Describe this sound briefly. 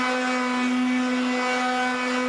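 Small electric finishing sander switched on, quickly spinning up, and running at a steady pitch while sanding varnished mahogany.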